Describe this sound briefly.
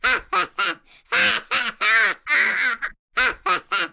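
A baby laughing: runs of short, high-pitched giggles and squeals, broken by a few brief silent gaps.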